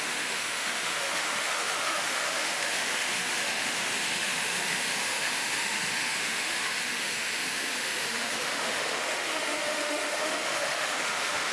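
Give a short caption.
Several battery-powered Plarail toy trains running at once on plastic track: a steady whir of small motors and a rattle of wheels over track joints, swelling and easing gently as they come and go.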